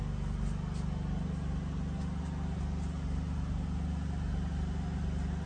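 Window-unit air conditioner running: a steady low hum with air noise, unchanging throughout.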